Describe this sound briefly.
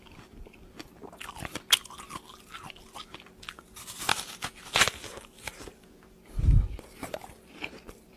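Close-up crunching and chewing of a crisp apple: irregular bites and crunches, a few of them much louder, with a couple of short low thumps.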